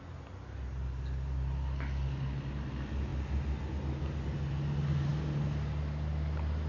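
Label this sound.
engine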